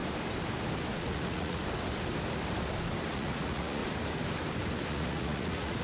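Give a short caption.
Water rushing steadily through a small spillway outflow, an even, unbroken rush.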